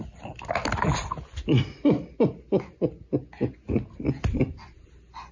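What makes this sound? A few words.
dog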